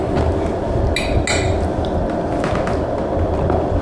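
Cutlery clinking against a plate and a plastic food container as food is served: two sharp clicks a little after a second in, and a fainter one near the end.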